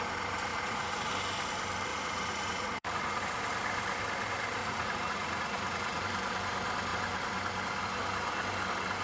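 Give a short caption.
Motor-driven wood lathe running with a steady hum while a hand-held turning chisel cuts into the spinning wood.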